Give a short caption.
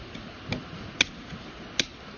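A knife chopping into a length of green bamboo.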